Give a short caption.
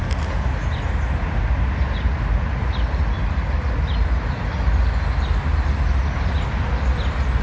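Outdoor ambience.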